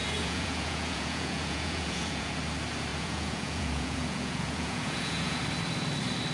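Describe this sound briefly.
Road traffic on a rain-wet road: a steady hiss of tyres on wet asphalt under the engines of passing cars and auto-rickshaws.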